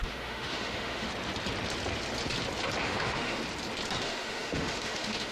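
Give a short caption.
Steady rain falling.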